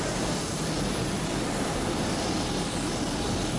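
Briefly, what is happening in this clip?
Twin turbofan engines of a Boeing 737 Classic running at low power as it taxis: a steady jet whine over a broad rumble.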